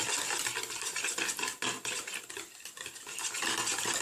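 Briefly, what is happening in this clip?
Small hand whisk beating oil, yogurt and egg white in a plastic bowl: a fast run of light ticks and rattles as the whisk strikes the bowl, with wet slapping of the liquid.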